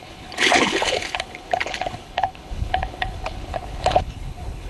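A splash in shallow weedy water about a second in, as a largemouth bass is let go from the hand, followed by a run of small sharp clicks and drips.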